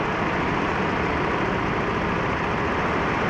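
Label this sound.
go-kart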